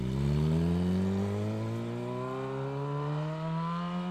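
Sport motorcycle engine accelerating away down the street, its revs climbing steadily in one long rising note.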